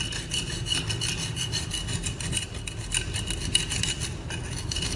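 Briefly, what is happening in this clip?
Metal spatula scraping caked dirt and rust off the cast-iron body of an antique meat grinder, in rapid repeated strokes.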